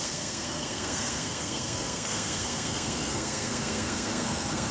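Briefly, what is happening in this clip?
Steam train hauled by the former Swedish SJ S1 locomotive no. 1916 approaching and passing: steam hissing and the train's running noise grow steadily louder.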